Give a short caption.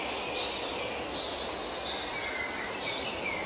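Nature soundscape.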